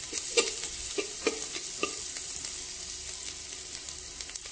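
Sliced onions sizzling in hot oil in an aluminium pressure cooker while a spatula stirs them. The spatula knocks and scrapes against the pot several times in the first two seconds, then the sizzling goes on steadily with only a few light taps.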